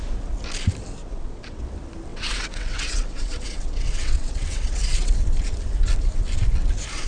Lithuania, Utena, reed leaves
dried reed leaves rubbing one to another